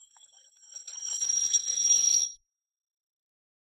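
High metallic ringing and rattling, like a small metal ring spinning on a hard floor. It swells to its loudest about two seconds in and cuts off suddenly just after.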